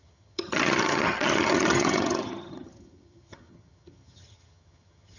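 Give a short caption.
Spring door stop flicked and left vibrating.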